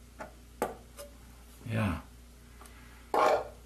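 A few light clicks and taps of a steel caliper and small metal washers being handled, with a short, louder burst of handling noise near the end.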